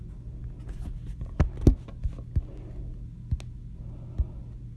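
About six short, sharp taps and clicks, the loudest about two seconds in, from fingers tapping and handling a phone's touchscreen. A steady low hum runs underneath.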